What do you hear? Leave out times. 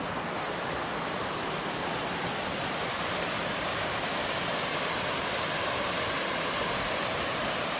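Small waterfall cascading down a rock face into a pool: a steady rush of falling water.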